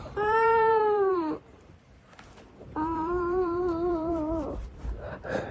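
Ginger cat giving two long, drawn-out meows: the first rises and then falls in pitch, and the second is held longer with a wavering pitch that slowly drops.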